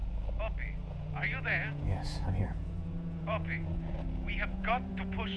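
Speech over a telephone line: a voice on the other end of the call, thin and tinny, in short phrases over a steady low hum.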